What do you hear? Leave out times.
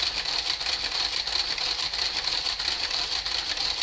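Garter carriage on a Brother 930 knitting machine working along the needle bed during a cast-off: a motor whine under a dense, rapid clicking as it works each needle.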